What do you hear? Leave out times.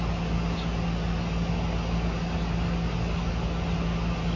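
A steady low machine hum with one constant drone note that never changes for the whole stretch.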